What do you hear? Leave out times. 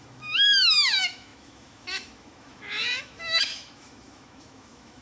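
Indian ringneck parakeet calling.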